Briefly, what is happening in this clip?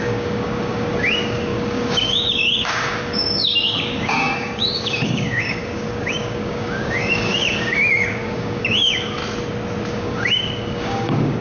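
Quick, high whistled chirps in swooping up-and-down phrases, like birdsong.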